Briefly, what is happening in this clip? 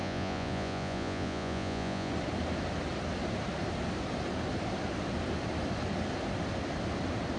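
River water rushing over and between large boulders in small cascades and rapids: a steady, even rush.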